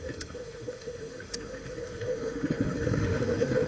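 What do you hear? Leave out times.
Scuba diver breathing through a regulator underwater: a short hissing inhale.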